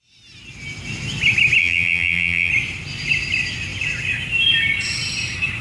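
Birdsong fading in: several birds chirping, with a fast trill of high repeated notes about one and a half seconds in, over a low steady background rumble.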